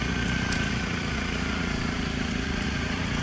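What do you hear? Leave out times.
Suzuki King Quad 750 ATV's single-cylinder engine running steadily as the tracked quad drives over snow.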